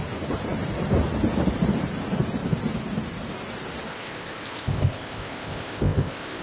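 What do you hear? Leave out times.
Steady hiss of rain, broken by short low rumbling thumps a few times.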